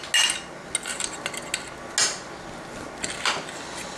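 A spoon clinking against a bowl and a skillet as diced bacon is scraped into the pan: a few sharp clinks, the loudest about a third of a second in, others around two seconds and three and a half seconds, with faint scrapes between.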